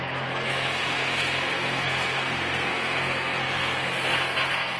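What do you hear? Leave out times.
Chainsaw engine idling steadily, with no rise in pitch from cutting.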